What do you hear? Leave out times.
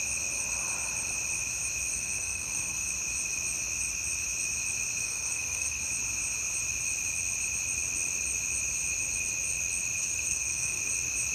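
Steady summer night chorus of crickets and other insects: several high-pitched trills at different pitches run together without a break.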